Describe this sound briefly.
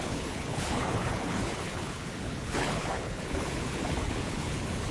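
Stormy sea: a steady rush of wind and waves.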